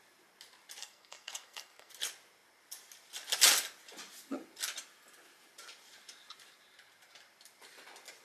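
LEGO Technic plastic parts clicking and knocking as the truck's bodywork is set onto the chassis and pressed into place: scattered light clicks, with one louder clack about three and a half seconds in.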